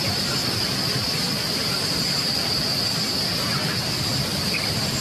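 Steady high-pitched insect chorus in grassland, with a low outdoor rumble underneath and a faint short chirp about four and a half seconds in.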